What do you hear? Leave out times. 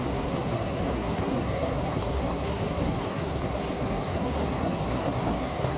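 Stream water pouring over a low concrete weir and churning white over the rocks below: a steady rush of water.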